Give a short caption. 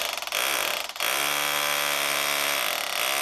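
Makita power drill boring into a porcelain toilet bowl: it starts in rapid pulses.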